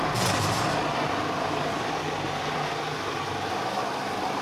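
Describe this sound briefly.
A large bowl cutter running, its rotating bowl and blades chopping and churning chunks of frozen fish paste: a steady mechanical drone with a grinding noise.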